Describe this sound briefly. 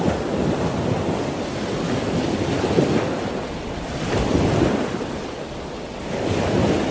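Ocean surf.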